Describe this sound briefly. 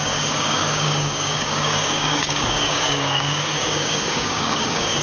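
Dyson DC15 upright vacuum cleaner running steadily: a constant high-pitched motor whine over a rush of air, with a lower hum that drops away and comes back a few times.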